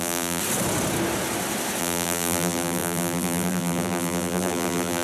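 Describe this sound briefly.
Pezzolato drum wood chipper, driven by a 160 kW electric motor, chipping a log: a loud, steady grinding noise of the drum cutting wood over a constant motor hum.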